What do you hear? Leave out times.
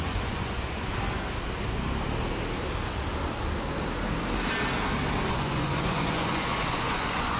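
Road traffic on rain-wet pavement.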